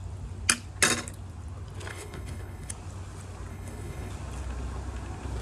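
Eating and handling sounds as fried vegetables are pulled apart by hand and eaten, with two sharp clicks about a second in, over a steady low hum.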